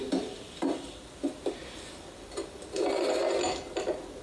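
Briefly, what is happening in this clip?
Newspaper pages rustling and crockery and cutlery clinking at a breakfast table, heard through a television's speaker.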